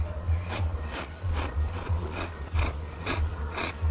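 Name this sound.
dip pen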